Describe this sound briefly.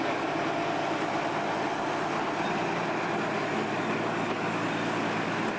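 Ex-DB class 221 (V200.1) diesel-hydraulic locomotive, OSE class 411, running on only one of its two engines as it hauls a passenger train away, with the clatter of coach wheels on the rails.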